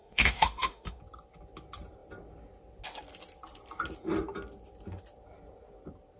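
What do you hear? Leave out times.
Two short spells of clicking and rustling.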